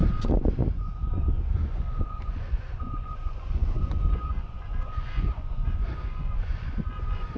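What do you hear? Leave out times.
Heavy construction equipment's reversing alarm beeping over and over at one high pitch, under loud wind buffeting on the microphone that surges several times.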